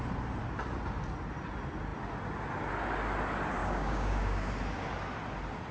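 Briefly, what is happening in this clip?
Road traffic going past: engines and tyre noise swell and fade as vehicles pass.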